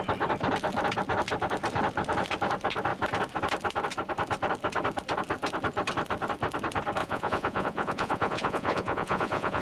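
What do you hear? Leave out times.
Hand-worked pottery bowl bellows pumped in a quick, even rhythm, each stroke a puff of air. The blast is driven through pottery nozzles into a forge's firebox to heat a crucible of iron fragments.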